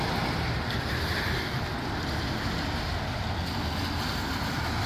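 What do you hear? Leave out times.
Steady wind blowing through trees, with gusts buffeting the microphone as a low, uneven rumble.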